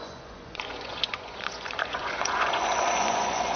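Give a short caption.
Single-serve K-Cup coffee maker brewing: after a click, hot water hisses through the pod and coffee streams steadily into the cup, with scattered clicks.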